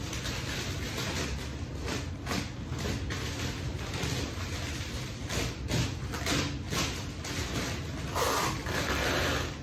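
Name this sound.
wrapping paper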